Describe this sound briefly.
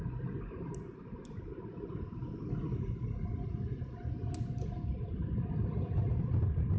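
Automatic tunnel car wash heard from inside the car: a loud low rumble of the wash machinery and water spray on the car's body, with a few sharp clicks.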